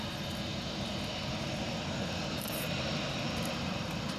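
Avro Vulcan's four Rolls-Royce Olympus turbojets running as the bomber rolls along the runway: a steady deep rumble with a hiss above it.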